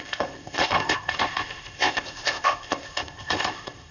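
Irregular clicks, taps and rubbing as hands work wires and plastic connectors into the plastic cover of a Minn Kota Powerdrive trolling-motor head, over a steady low hum.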